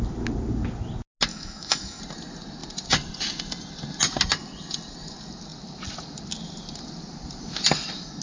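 Small fire of dry twigs and sticks crackling, with about six sharp, scattered pops over a faint hiss.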